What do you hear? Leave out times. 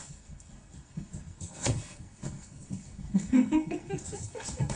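Miniature Pinscher licking and nosing at the plastic bowl of a treat dispenser, making an irregular run of small clicks and taps as he hunts for the last treats.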